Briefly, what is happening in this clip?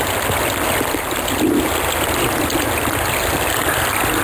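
Stream of water running and babbling with a steady rush.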